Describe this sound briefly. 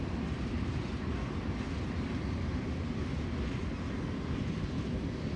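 BNSF mixed freight train's cars rolling past at a distance: a steady rumble of steel wheels on rail with occasional faint clicks.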